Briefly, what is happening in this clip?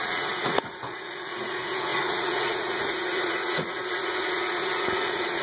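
iRobot Roomba robot vacuum running across a hardwood floor: a steady running noise with a steady hum.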